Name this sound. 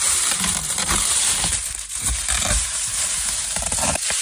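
rustling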